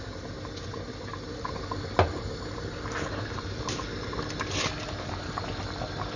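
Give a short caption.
Rice, potato and chickpea pilau bubbling at a boil in a pot, with scattered knocks.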